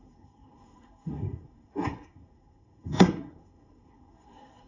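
A metal part being fitted onto a transaxle: three short clunks about 1.1, 2 and 3 seconds in, the third the loudest.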